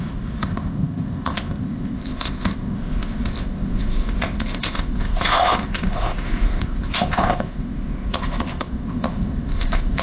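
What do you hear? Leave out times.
Scattered clicks, taps and short scrapes of hands working on an opened radio-control transmitter's plastic case, wiring and small tools.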